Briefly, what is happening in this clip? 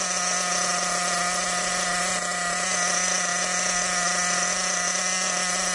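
Small nitro glow engine of a Kyosho Inferno Neo ST 3.0 1/8-scale RC truggy idling steadily, a high buzzing drone.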